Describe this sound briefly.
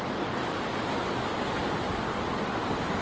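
Sea surf washing over a rocky shore.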